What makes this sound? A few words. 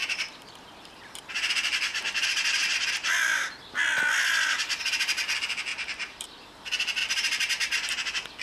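crow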